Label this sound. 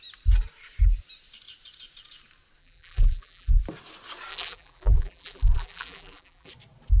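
insects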